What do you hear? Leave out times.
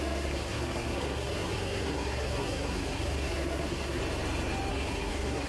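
Rotovac 360 rotary carpet extractor running steadily: a loud, even whir and suction hiss as its spinning heads and vacuum pull the cleaning solution back out of the carpet.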